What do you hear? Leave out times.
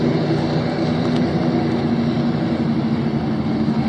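Boat engine running with a steady, even hum.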